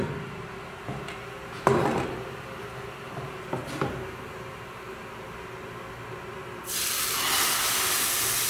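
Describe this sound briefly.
A few clinks and knocks of kitchenware.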